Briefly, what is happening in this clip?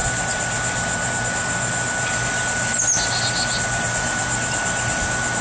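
Steady, high-pitched insect chorus trilling without a break, with a bird giving a few short descending calls.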